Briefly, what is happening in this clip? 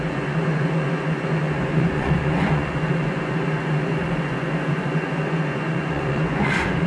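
Small CNC mill running an automatic touch-probe cycle on a gauge pin.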